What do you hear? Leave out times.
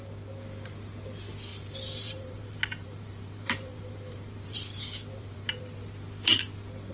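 Flush-cut side cutters snipping through-hole resistor leads on a circuit board.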